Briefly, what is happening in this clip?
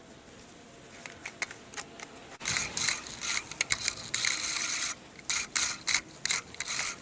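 Great States 204-14 push reel mower re-cutting wet grass.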